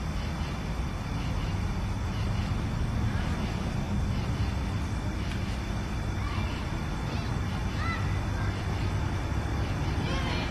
Soundscapes > Urban
Night Kids playing at playground vTWO October 4 2025
A nightime recording of young kids playing, fairly late at night, at a neighborhood park in a small Illinois town. The genuine sound of the kids, with not a care in the world and only enjoying the moment, echos all around the mostly sleeping houses. I really love this soundscape because it brings me back instantly to my own childhood; a childhood from a real place many miles from where I live now. I can listen to this and all of my adult troubles of today, literally melt away. This was recorded with a Marantz PMD 661 using a highly directional, Sennheiser MKH 8070. Recorded on Saturday night, October 4 2025 at 8:45PM at night.